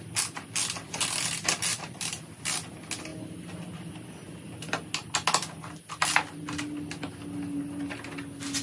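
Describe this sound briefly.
Ratchet wrench clicking in short, irregular runs as the 10 mm bolts under a motorcycle's rear fender are loosened.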